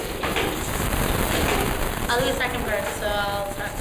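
A loud, even rushing noise close to the microphone for about the first two seconds, then a woman's voice singing a few short, held notes without clear words.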